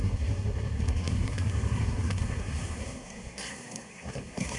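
Honda Transalp V-twin motorcycle engine running as the bike slows and pulls over, its rumble dropping away sharply about three seconds in, leaving a much quieter stretch with a few small clicks.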